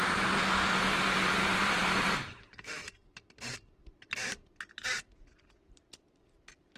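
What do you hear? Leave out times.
Car heater fan blower in a sheet-metal housing running with a steady rush of air and a low hum.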